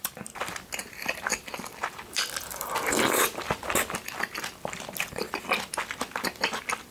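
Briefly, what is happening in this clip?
Close-miked eating sounds of pork kimchi stew: crunchy biting and chewing in quick, irregular bursts.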